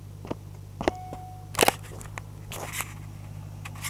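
Footsteps on asphalt coming closer, then loud knocks and rustling as the camera resting on the road is grabbed and lifted. A steady low hum runs underneath.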